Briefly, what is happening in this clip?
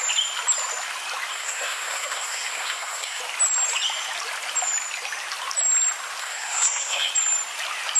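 A stream trickling steadily.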